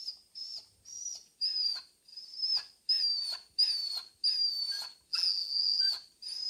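Dog whining: about a dozen high, thin whines in a row, each under a second and mostly dipping slightly in pitch.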